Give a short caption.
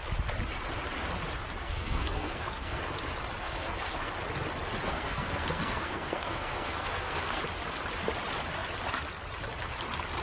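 Small harbour waves washing and splashing over a low rock ledge, a steady rushing wash, with a constant low rumble underneath.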